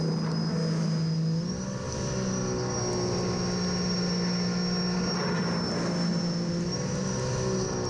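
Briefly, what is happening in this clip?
Sea-Doo RXP-X 300 personal watercraft's supercharged three-cylinder Rotax engine running hard at speed, with a steady high whine above the engine note.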